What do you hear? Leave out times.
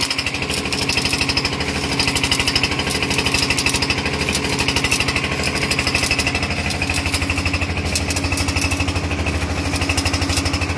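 Engine running steadily at idle with a fast, even pulse.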